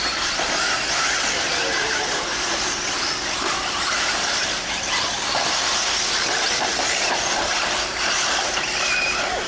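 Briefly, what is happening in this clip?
Several 1/8-scale electric off-road RC buggies racing on a dirt track.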